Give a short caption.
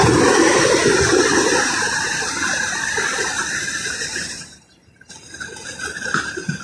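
Ocean surf: small waves breaking and washing up the shallow beach, swelling and fading in slow surges.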